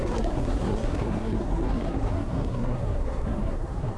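Wind buffeting the microphone of a moving motorcycle rider, over a steady low rumble of road and engine.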